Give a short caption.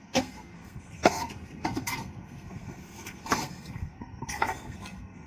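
Hollow fired-clay bricks clacking against one another as they are caught and set down on a stack.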